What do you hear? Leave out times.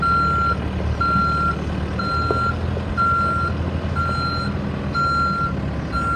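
Komatsu WB150 backhoe loader's diesel engine running as the machine manoeuvres.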